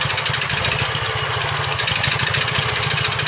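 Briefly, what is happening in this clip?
Villiers WX-11 stationary engine on a generating set: two short spells of clicking and rattling as it is worked on by hand.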